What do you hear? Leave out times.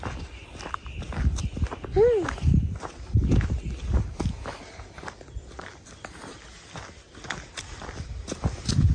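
Footsteps walking on a paved path, with a few low thuds.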